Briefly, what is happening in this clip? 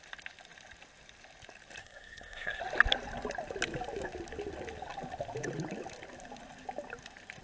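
Underwater sound picked up by a GoPro in its waterproof housing: a faint hiss with scattered sharp clicks.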